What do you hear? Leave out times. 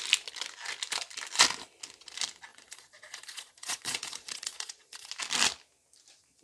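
A Pokémon booster pack's foil wrapper being torn open and crinkled in the hands.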